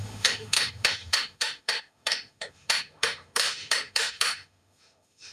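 A hammer striking metal in a quick run of about fourteen sharp blows, roughly three or four a second, stopping about four seconds in.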